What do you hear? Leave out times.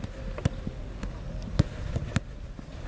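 Footballs being kicked and passed between players on artificial turf.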